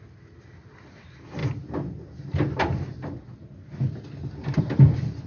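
Irregular knocks and scraping bumps against a glass-fronted snake enclosure, starting about one and a half seconds in and loudest about five seconds in.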